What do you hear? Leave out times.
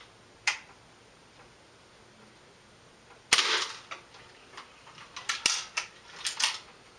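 Daisy Model 1894 lever-action BB gun being cocked and fired over and over.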